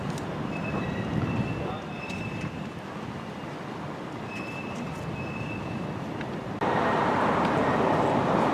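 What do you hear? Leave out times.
Outdoor road traffic noise: a steady rush of passing vehicles.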